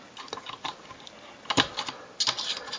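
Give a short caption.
Irregular small metal clicks and taps as a little Allen key is fitted into the set-screw slots of a drop-in AR trigger housing and the screws are snugged up against the trigger pins.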